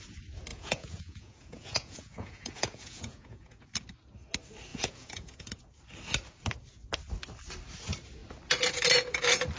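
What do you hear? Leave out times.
Farrier's hoof nippers cutting through a horse's hoof wall.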